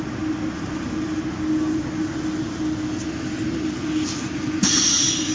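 MBTA Red Line subway train running: a steady rumble with a low hum. A high hiss starts suddenly about four and a half seconds in.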